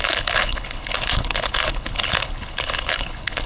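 A 3x3 Rubik's Cube's plastic layers being turned by hand, making a run of quick clicks and scrapes that grow sparser in the second half.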